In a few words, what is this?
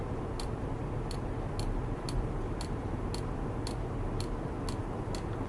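ticking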